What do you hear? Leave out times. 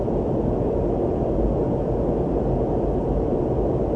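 Steady cabin noise of an airliner in flight: a low, even drone of engines and rushing air.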